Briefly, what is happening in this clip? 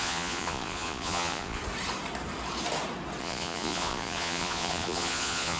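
Battery-powered RC stunt car's electric drive motors and gears whirring as it runs and tumbles across a tiled floor, with now and then a brief knock.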